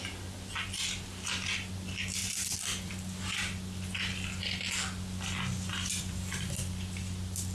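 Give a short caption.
Close, crisp rustling and crackling of flower stems and foliage being handled and arranged by hand, many short snaps and crinkles at irregular intervals.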